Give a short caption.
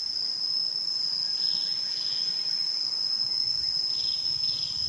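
A steady, high-pitched insect drone of cicadas or crickets in the trees, with a few short chirps and repeated brief pulses over it.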